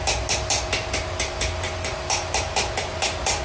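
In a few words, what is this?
hammer on anvil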